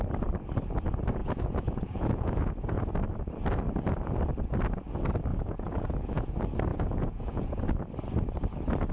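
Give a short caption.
Wind rushing over the microphone and tyre and road noise from a road bike riding fast.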